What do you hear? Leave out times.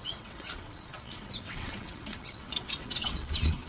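A group of small aviary finches chirping.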